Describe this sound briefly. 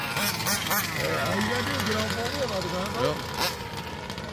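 Small two-stroke engine of a gas-powered 1/5-scale RC car, revving up and dropping back again and again as it drives.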